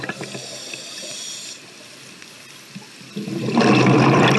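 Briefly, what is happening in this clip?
A scuba diver breathing on an open-circuit regulator, heard through an underwater camera's microphone.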